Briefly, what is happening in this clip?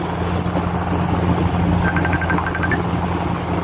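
Boat engine running with a steady low hum over water and wind noise.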